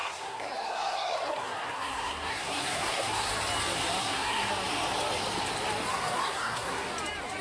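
Spectators shouting and cheering, with the steady low running of racing school bus engines underneath.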